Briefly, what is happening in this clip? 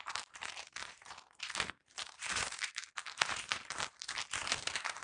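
Velcro (hook-and-loop fastener) rasping and crackling close to the microphone in repeated short strokes, with brief breaks between them.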